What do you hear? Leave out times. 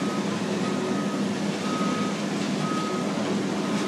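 Heavy earthmoving machines spreading sand, their diesel engines running with a steady hum.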